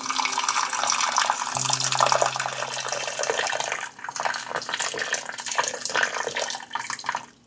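Water running from a tap into a sink in a steady splashing stream, which stops near the end.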